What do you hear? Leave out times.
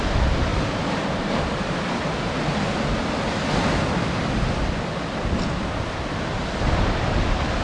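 Sea surf washing steadily.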